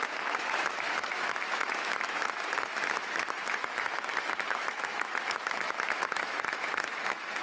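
Arena crowd applauding steadily, with sharp individual hand claps standing out from people close by.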